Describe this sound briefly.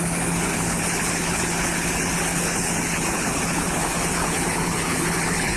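Tractor-driven wheat thresher running steadily, a continuous machine drone with a low hum that holds one pitch throughout, while straw bundles are fed in.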